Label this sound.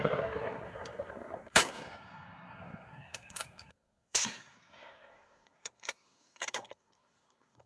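rifle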